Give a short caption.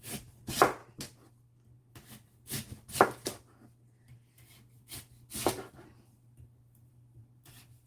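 Kitchen knife chopping through a large Korean radish into thick rounds and striking a plastic cutting board.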